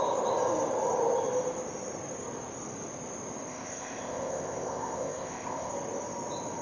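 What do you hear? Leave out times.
Steady high-pitched insect drone of a tropical forest before dawn.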